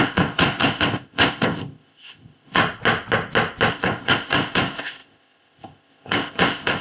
Soundscapes > Indoors
Echter Koch schneidet Champignons in feine Scheiben. A real chef cuts mushrooms into thin slices.
cuts, kitchen, slices, cuisine, mushrooms